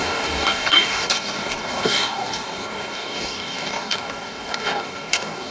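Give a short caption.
Close-miked eating sounds: a spoon and chopsticks clicking against ceramic bowls as the bibimbap is stirred and eaten, with mouth and chewing noises between.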